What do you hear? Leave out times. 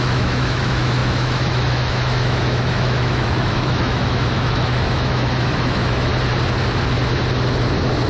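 Single-engine aerobatic propeller plane in flight: a steady engine and propeller drone under a heavy rush of wind.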